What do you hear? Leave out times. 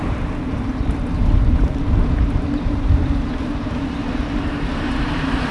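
Steady road and wind noise from riding a bicycle through city traffic, with a low rumble and a steady hum underneath.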